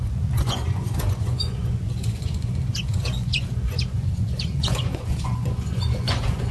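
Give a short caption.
Newly hatched green singing finch chicks in the nest.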